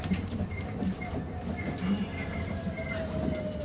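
Cabin sound of an electric city bus on the move: low rumble with scattered rattles and clicks, over a thin electric drive whine that slides slowly down in pitch.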